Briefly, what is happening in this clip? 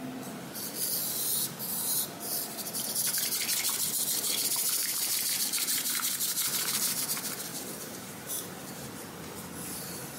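Bamboo matcha whisk (chasen) scraping and swishing through tea in a ceramic bowl: a few slower strokes.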